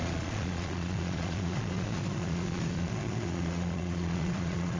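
Motorboat engine running steadily at speed while towing, a constant drone with the rush of churning wake water over it.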